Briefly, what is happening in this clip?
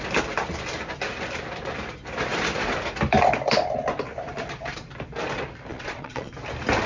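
Rummaging through a pile of plastic bags, clothes and clutter.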